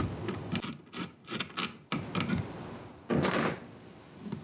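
Handling noise from wiring and fittings on a trolling-motor mounting plate: a few light clicks and taps, and a louder rubbing scrape about three and a half seconds in.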